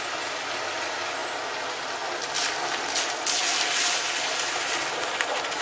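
Steady hiss of outdoor background noise, getting louder from about halfway through.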